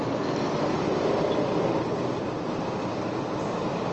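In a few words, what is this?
car engines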